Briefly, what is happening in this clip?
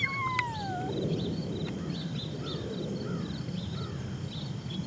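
Bengal kittens meowing: four high mews that each slide down in pitch.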